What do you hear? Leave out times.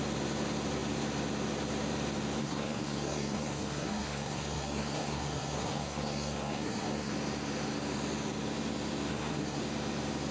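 Single-engine light propeller aircraft heard from inside the cabin: the engine and propeller drone steadily in cruise flight, with a loud rush of air behind it.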